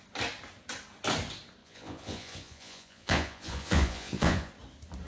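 Dull thuds and knocks from a toy bat striking a free-standing punching bag, the loudest three close together a little past the middle.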